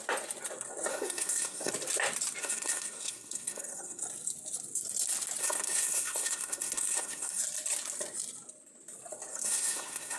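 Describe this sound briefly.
Guinea pigs chewing and nibbling green husks, with the paper and husks rustling under them: a dense, irregular run of small crunching clicks.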